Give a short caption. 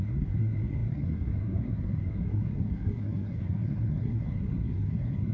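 Steady cabin noise inside a Boeing 737-800 descending on approach with flaps extended: a low rumble of engines and airflow with a faint steady high whine.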